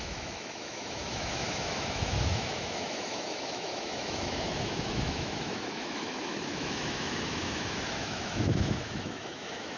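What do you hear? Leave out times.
Small waves washing up and draining back over wet beach sand: a steady hiss of surf that swells and ebbs. Low buffets of wind on the microphone come a few times.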